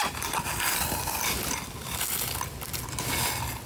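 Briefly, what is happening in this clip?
Intermittent crinkling, rustling and light scraping from hands opening small plastic containers and shaking sprinkles and sequins onto slime, with a few louder crackles spread through.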